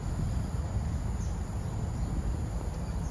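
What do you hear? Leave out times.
Steady low rumble of a distant tandem-rotor Chinook helicopter's rotors, mixed with wind on the microphone.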